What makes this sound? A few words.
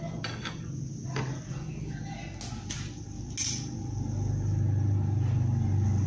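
ruler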